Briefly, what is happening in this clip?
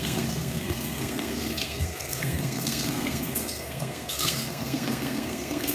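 Bathroom sink tap running while hands scoop and splash water onto the face, rinsing off face wash.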